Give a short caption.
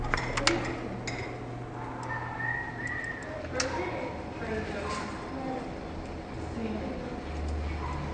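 Classroom background of children's voices, with a few sharp clicks and clinks.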